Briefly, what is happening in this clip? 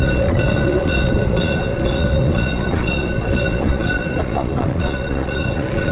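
Steam train hauled by locomotive 99 7203 rolling past and away, its wheels clicking over the rail joints at a steady beat, with a steady high-pitched squeal.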